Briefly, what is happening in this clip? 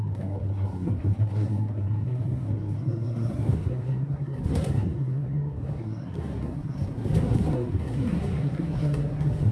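Trolleybus heard from inside the passenger cabin, pulling away from a stop.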